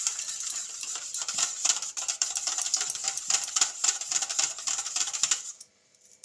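Small wire whisk beating an egg, sugar and milk mixture in a stainless steel bowl: fast, steady clicking and scraping of the wires against the bowl, stopping about five and a half seconds in.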